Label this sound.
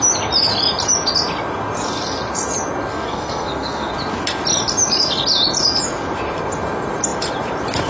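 songbird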